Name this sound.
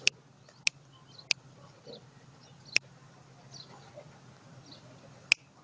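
animal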